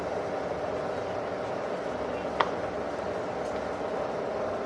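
Steady background rumble with no clear source, and one sharp click about two and a half seconds in.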